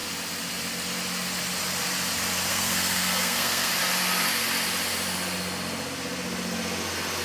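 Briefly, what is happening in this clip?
GWR Turbo diesel multiple unit powering past.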